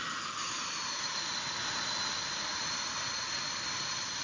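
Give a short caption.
Jet engine of a Dassault Mirage 2000, a single SNECMA M53 turbofan, spooling up.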